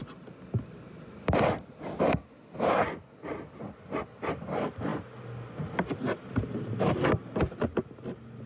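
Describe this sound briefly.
ASUS X543UA laptop's cooling fan running with a steady whir and faint hum, the jet-engine sound of a laptop that is broken down.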